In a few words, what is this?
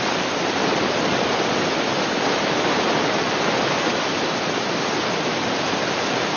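noise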